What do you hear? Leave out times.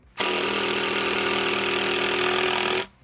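DeWalt cordless impact driver hammering wood screws into timber in three runs.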